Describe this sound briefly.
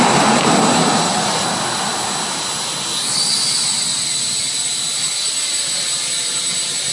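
Blade mQx micro quadcopter's small electric motors and propellers whining steadily at a high pitch.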